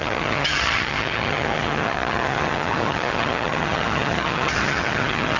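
Ice hockey play on a rink: a steady rushing noise with several sharp clacks of sticks and puck, the loudest a little under half a second in.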